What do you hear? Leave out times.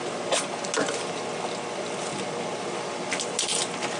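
Snow crab shells being cracked and picked apart by hand in a plastic seafood-boil bag: scattered crackles, snaps and squishes.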